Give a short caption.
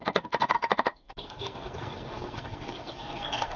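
Chickens clucking, mixed with scattered clicks and knocks.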